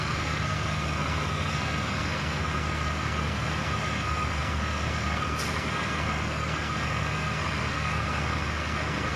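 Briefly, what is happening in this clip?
Heavy diesel engines running steadily.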